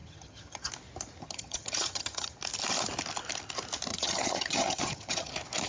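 Plastic-foil wrapper of a Topps Chrome baseball card pack crinkling and tearing as it is ripped open and the cards are slid out: a dense run of crackles that starts about a second in and is loudest around the middle.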